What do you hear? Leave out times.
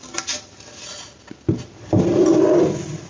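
Plywood parts being handled.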